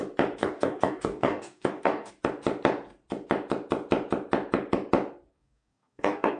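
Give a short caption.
Kitchen knife slicing red onion on a wooden cutting board.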